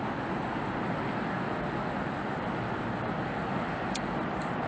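Steady outdoor background roar with no distinct engine tone, and a single sharp click about four seconds in.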